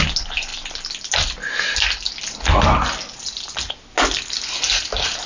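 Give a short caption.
Close-miked eating of jjajangmyeon: wet slurping and chewing of noodles in black bean sauce, with scattered light clicks and several longer hissy slurps.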